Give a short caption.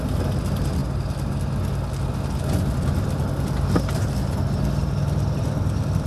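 Scania 164L 580's 16-litre V8 diesel running under light load through an open exhaust valve and pipes, a loud, deep note heard from inside the cab.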